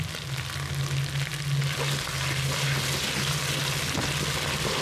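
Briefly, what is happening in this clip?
Whole cumin seeds and ginger-garlic paste sizzling and crackling in hot cooking oil in a karahi, stirred with a wooden spatula.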